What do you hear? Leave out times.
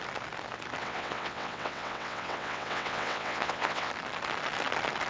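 Heavy rain pouring down, a dense steady patter of drops that swells and eases gently.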